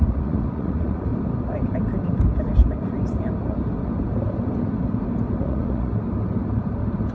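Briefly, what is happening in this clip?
Steady low rumble of road and engine noise inside a moving car's cabin.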